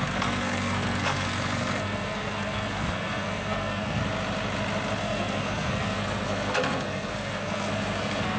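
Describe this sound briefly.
Case 580C backhoe's four-cylinder diesel engine running steadily while the backhoe arm is worked, its note shifting slightly a couple of times.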